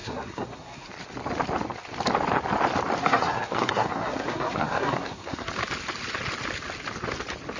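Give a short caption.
Strong gusty wind buffeting the microphone, with men's voices heard over it.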